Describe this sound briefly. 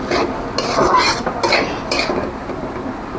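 Metal spatula scraping and clinking against a metal wok while stirring, in several irregular strokes.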